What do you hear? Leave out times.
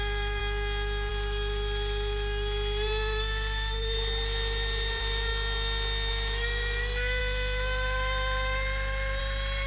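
T238 BL-480 brushless airsoft motor spinning unloaded with a steady whine.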